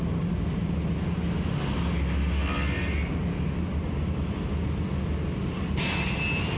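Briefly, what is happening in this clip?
Scania K310IB bus engine heard from inside the cabin, running with a steady low drone as the bus travels and slows.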